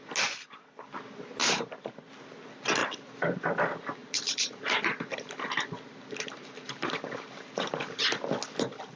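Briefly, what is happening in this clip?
Cardboard shipping box being pulled open by hand: the flaps scrape and crackle in irregular bursts, with rustling of the bubble wrap around the packed box inside.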